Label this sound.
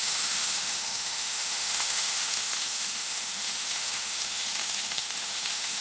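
frying food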